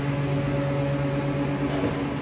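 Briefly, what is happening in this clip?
2012 Haas VF-4SS CNC vertical mill running a program with flood coolant spraying inside the enclosure: a steady machine hum over a hiss.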